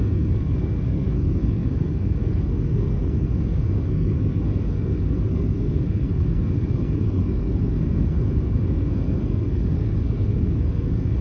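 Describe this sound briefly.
Steady cabin noise inside a Boeing 737-700 on approach: a low rumble of airflow and its CFM56-7B engines, unbroken throughout, with faint steady tones above it.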